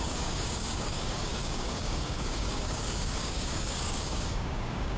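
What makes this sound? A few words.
spray can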